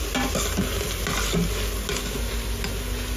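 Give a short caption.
A utensil knocking and scraping against a pan as ground beef browns, in irregular sharp clicks, over a steady sizzle.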